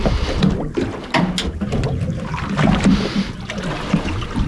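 Water sloshing and lapping against the side of an aluminium boat, with irregular small knocks and a louder thump near the end.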